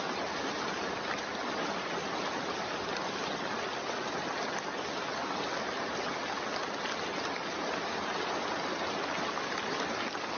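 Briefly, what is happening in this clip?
Steady rain falling.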